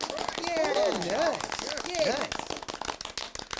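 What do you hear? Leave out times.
Clapping with short high cheering voices.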